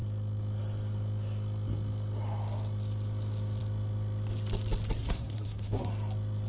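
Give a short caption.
Small metallic clinks and rattles of a fishing hook and wire leader being worked free of a catfish's mouth in a landing net.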